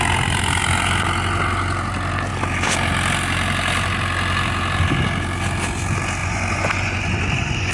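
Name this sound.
tractor engine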